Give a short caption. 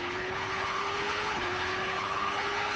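Onboard sound of a Shortcar race car's motorcycle engine running hard at high revs.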